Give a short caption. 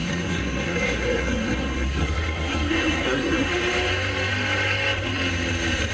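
Pro late model race car's V8 engine at racing speed, lap after lap.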